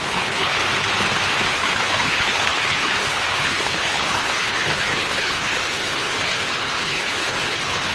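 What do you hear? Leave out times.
HO-scale model trains running on Roco Geoline track.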